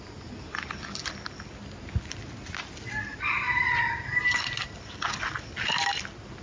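Wire mesh clinking and rattling in short bursts as it is twisted with pliers and shifted by hand. About three seconds in, a chicken calls once, for about a second.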